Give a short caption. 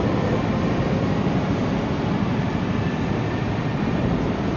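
A Chikuho Electric Railway 3000-series electric tram passes over steady road traffic noise.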